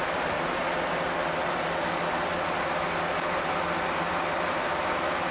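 Steady rushing machine noise with a low hum underneath, holding level throughout.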